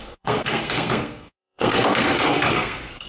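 A series of sharp impacts, each starting suddenly and dying away over about a second, broken by abrupt silent gaps.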